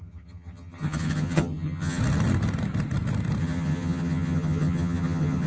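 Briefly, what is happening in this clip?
Freshly restored Fiat AS.6 V-24 aero engine being started.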